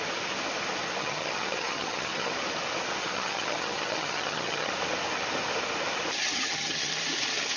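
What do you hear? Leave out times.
Shallow spring stream running over travertine rock, a steady rush of water.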